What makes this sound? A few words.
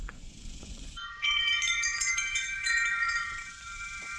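chimes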